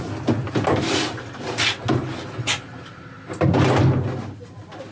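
Knocks and scrapes of a top-loading washing machine's perforated metal inner drum being worked loose and lifted up out of its plastic outer tub, a handful of separate clunks with the loudest about three and a half seconds in.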